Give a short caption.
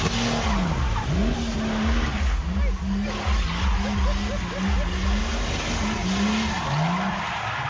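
A car drifting.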